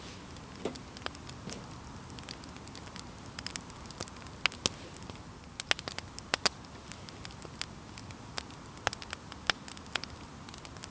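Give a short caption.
Small wood fire crackling in a FireHiking twig stove: irregular sharp pops and snaps over a faint steady hiss.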